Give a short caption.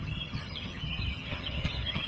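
Woodland birds singing and chirping, with the footsteps of a trail runner going past on a dirt forest path.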